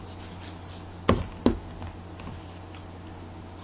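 Two sharp knocks about a third of a second apart as things are handled and set down on a kitchen counter while meat is being seasoned, over a steady low hum.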